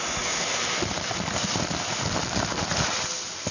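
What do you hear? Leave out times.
Hoover upright vacuum cleaner running, its motor holding a steady whine under a loud rush of air that swells and fades as the hose and crevice tool work over the debris. Frequent crackling clicks as grit and bits of debris are pulled into the hose.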